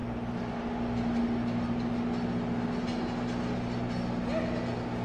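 Steady low machine hum holding a few pitches, over a background of noise.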